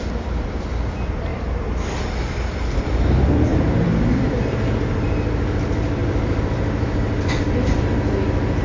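JR H100 diesel-electric railcar standing with its diesel engine running. About one and a half seconds in there is a brief hiss of air, and a second later the engine's hum rises and settles into a louder, steady drone with a clear pitch.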